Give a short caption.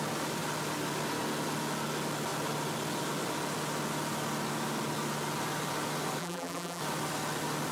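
Cessna 172's 180 hp piston engine and propeller, heard from inside the cabin in flight as a loud, steady drone.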